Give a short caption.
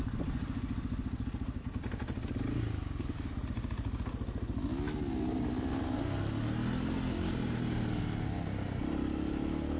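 Enduro dirt bike engine running hard off-road, the revs rising and falling again and again with the throttle.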